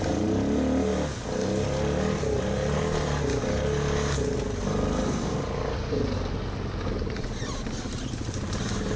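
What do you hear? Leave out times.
ATV engine running under the rider's throttle, its speed rising and falling several times as the quad is manoeuvred over rough ground.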